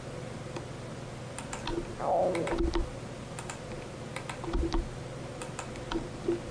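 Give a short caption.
Scattered computer keyboard keystrokes in small clusters of quick clicks.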